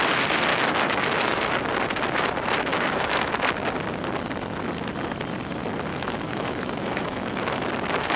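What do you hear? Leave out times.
Wind rushing over the microphone of a camera riding at speed around a velodrome on a track bike, a steady loud rush.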